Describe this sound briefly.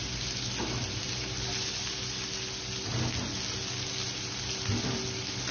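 Cumin, garlic and green chillies sizzling in hot oil in a frying pan as the tadka for dal fry.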